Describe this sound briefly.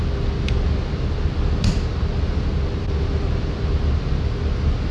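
Pieces of wet clay slapped down one onto another on a wedging table, stacking layers to work the air pockets out.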